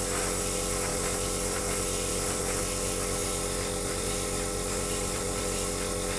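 An airbrush and its small air compressor running steadily, giving a buzzing hum and the hiss of air and paint spraying from the airbrush nozzle.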